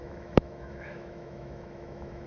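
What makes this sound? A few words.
camera handling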